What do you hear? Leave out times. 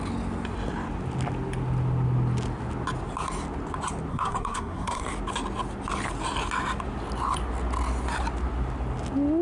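A spoon scraping and tapping round the inside of a plastic yogurt cup to get out the last of the yogurt, in many short irregular scrapes.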